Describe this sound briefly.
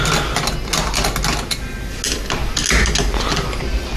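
Screwdriver undoing the small screws on a pneumatic solenoid valve manifold: irregular light clicks and taps of the tool tip and metal parts.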